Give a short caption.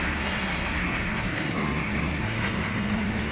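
A vertical form-fill-seal flour packing machine running, a steady mechanical hum with many steady tones.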